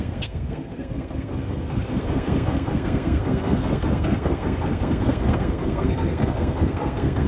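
Engine of a wooden fishing boat running steadily under way, a dense low rumble, as the boat moves to a new fishing spot.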